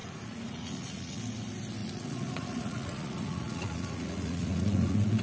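Meat and sausages sizzling on a tabletop gas grill plate, under a low engine rumble from a motor vehicle that grows louder through the second half.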